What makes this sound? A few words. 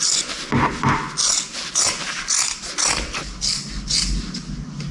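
scissors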